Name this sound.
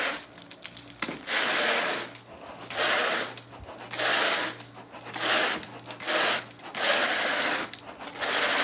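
carpet rake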